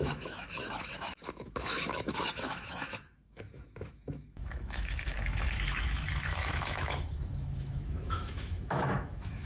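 Spoon stirring and scraping a dry flour mixture with a little oil around a mixing bowl, in two stretches with a short pause between, then a single knock about eight and a half seconds in.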